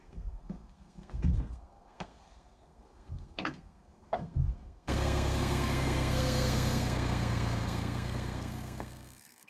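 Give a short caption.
Several knocks of wood on wood as a squared log block is set and shifted on top of a hewn log wall.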